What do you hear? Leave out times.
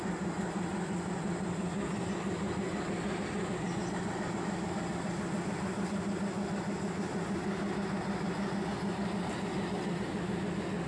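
Motorised toy diesel locomotive running on plastic track, its small motor and gears making a steady whirring drone with a fast flutter.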